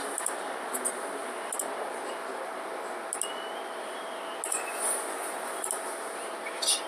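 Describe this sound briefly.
Computer mouse clicking.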